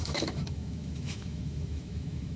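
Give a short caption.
Toy fire truck's engine sound feature playing a steady low engine rumble.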